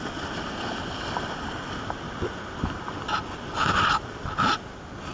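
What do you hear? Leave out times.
Steady sea-surf and wind noise.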